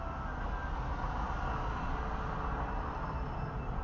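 Steady road noise and engine hum of a car driving at about 30 mph, heard from inside the cabin, with a single short thump near the end.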